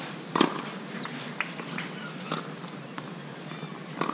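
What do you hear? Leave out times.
Tennis ball struck by rackets and bouncing on a clay court during a rally.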